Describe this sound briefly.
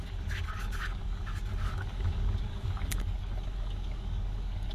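Jeep Wrangler driving at highway speed: a steady low rumble of engine, tyres and wind.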